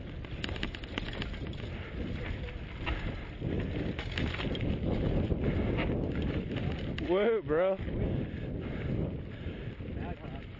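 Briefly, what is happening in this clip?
Mountain bike ridden down a dirt singletrack, heard from the rider's camera.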